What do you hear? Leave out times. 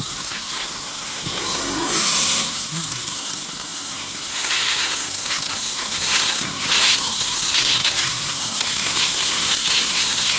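Enduro dirt bike engine running as the bike rides over a gravel track, with constant wind hiss and scattered knocks and rattles.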